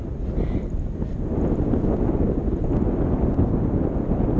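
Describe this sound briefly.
Wind rushing over an action camera's microphone in flight on a tandem paraglider: a loud, steady low rumble that swells and dips slightly.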